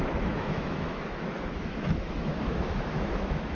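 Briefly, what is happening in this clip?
Baltic Sea surf washing steadily onto a sand-and-pebble shore, with gusts of wind buffeting the microphone.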